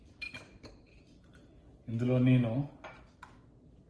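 Metal wire whisk clicking and clinking against a small ceramic bowl of milk in a few sharp taps as it is put down to rest in the bowl. About two seconds in there is a short, held vocal sound, louder than the taps.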